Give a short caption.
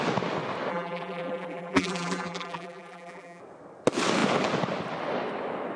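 A 30 mm Roman candle, Piromax PXO314 'No Limits', firing its shots one after another.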